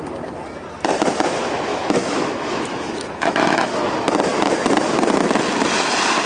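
Fireworks display: a series of bangs and bursts from shells and mines fired off a launch rack. A sharp report comes about a second in, and a rapid run of reports follows from about four seconds on.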